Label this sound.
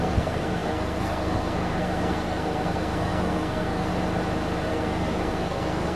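hum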